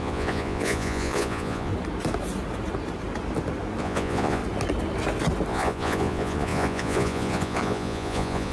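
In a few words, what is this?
envelope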